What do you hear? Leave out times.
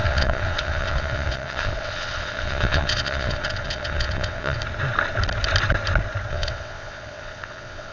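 Wind buffeting and rumble on a camera riding fast down a dirt trail, with many small rattles and knocks from the rough ground.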